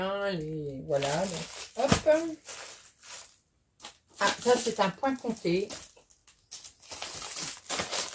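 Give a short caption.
Plastic bags around cross-stitch kits crinkling and rustling in short bursts as they are picked up, handled and dropped into a plastic storage box, between stretches of a woman's voice.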